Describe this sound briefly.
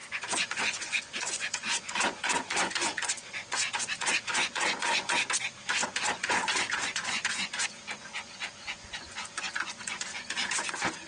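Small terrier panting fast and hard as it splashes in and noses and paws at a plastic bucket of water.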